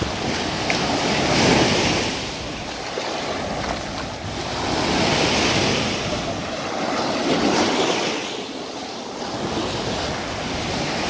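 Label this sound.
ocean waves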